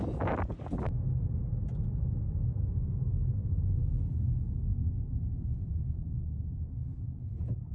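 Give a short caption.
A car's engine and tyre noise heard from inside the cabin while driving.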